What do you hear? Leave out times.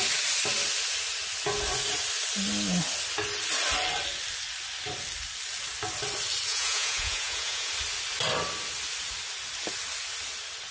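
Beef burger patties sizzling steadily on a hot Blackstone steel griddle while a metal spatula scrapes under them and flips them.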